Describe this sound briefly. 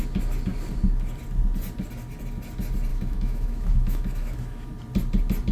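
Stylus writing on a tablet screen: quick, irregular taps and light scratches as handwritten letters are drawn, over a faint steady hum.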